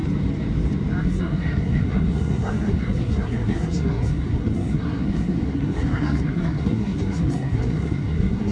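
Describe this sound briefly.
Steady cabin noise of a Boeing 737 taxiing, its jet engines at low thrust giving an even low rumble, with faint voices in the background.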